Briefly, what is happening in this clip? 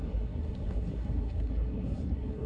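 Car engine and road noise heard from inside the cabin while driving.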